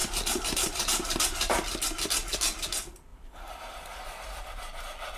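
Coffee beans rattling and rolling around a single-handled pot as it is shaken over a gas burner, at the start of first crack in the roast. The rapid rattling stops about three seconds in, leaving a faint steady hiss.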